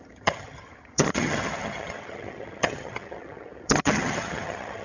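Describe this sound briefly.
Fireworks bursting in the sky: about six sharp bangs.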